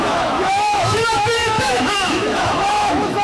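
A large crowd of men shouting a slogan together, many raised voices overlapping without a break.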